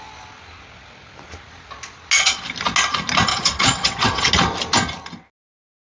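A rapid, irregular run of sharp mechanical clicks and knocks, several a second, starting a little over one and a half seconds in and lasting about three seconds before it cuts off suddenly.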